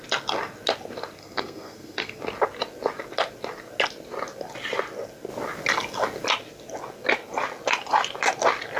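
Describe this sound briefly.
Close-miked chewing and mouth sounds of a man eating an Indian meal of paratha and vegetable curries by hand: a dense run of short clicks, with a couple of brief lulls.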